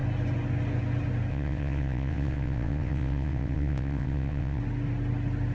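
A steady low hum of a motor or appliance running, unchanging throughout.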